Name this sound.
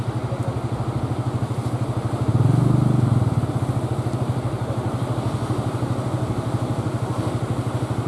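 boat engine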